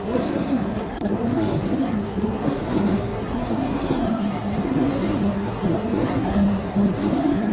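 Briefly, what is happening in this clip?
Front-loading washing machine running with a steady hum.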